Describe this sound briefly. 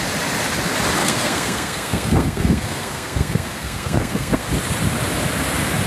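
Ocean surf breaking and washing in foam over black lava rocks: a steady, rushing wash of water, with wind buffeting the microphone in low rumbles.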